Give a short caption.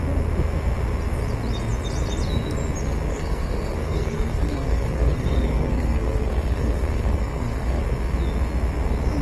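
Open-air ambience: steady low wind noise on the microphone.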